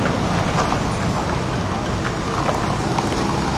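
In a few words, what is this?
traffic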